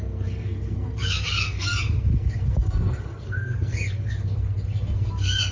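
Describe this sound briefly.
Parrots squawking in several bouts of short, harsh calls.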